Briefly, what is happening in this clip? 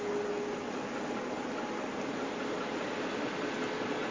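A long freight train rolling by at a distance.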